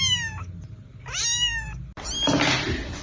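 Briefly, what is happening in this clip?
Cats mewing in three short scenes. First come a few short, sharp cat calls.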